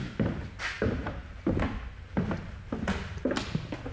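Footsteps of several people walking on a bare concrete floor, a quick, uneven run of steps.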